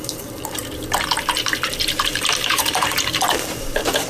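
A string of small wet clicks and plinks from a paintbrush working wet acrylic paint and water, thickest in the second half.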